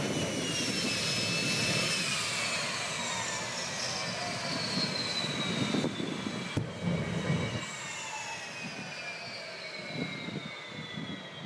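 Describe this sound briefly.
Jet dragster's jet engine running with the afterburner lit.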